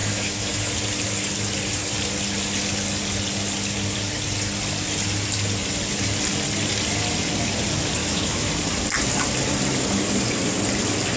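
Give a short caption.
Water trickling and splashing steadily into a koi pond, with a low steady hum underneath.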